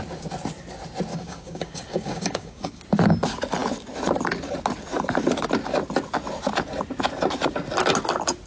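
Steel L-shaped star (Torx) key working a bolt out of a van's floor lashing point: irregular small metal clicks and scrapes, with a sharper knock about three seconds in and a burst of clicks and a knock near the end as the loosened bolt and key are handled.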